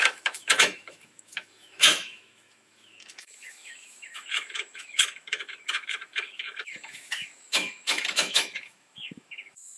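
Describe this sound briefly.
Metal tools and sockets clinking and clattering on a concrete floor as they are picked up and handled.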